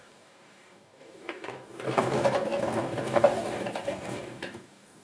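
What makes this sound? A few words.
food in pan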